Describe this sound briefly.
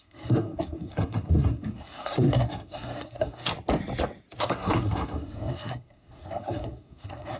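Hands handling a hardcover book: the cover opening, paper pages turning and being rubbed flat, giving irregular rustles and scrapes with a few knocks.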